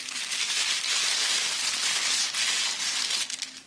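White paper wrapping crinkling and rustling as a small toy figure is unwrapped by hand. The rustling dies away near the end.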